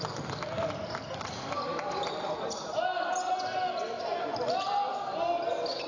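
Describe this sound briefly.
A basketball bouncing on a wooden court, with indistinct voices of players and onlookers, in a large echoing sports hall.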